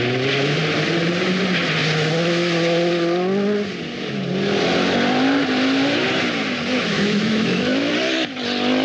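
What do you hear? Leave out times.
Peugeot 205 Turbo 16 rally car's turbocharged four-cylinder engine revving hard on a gravel stage.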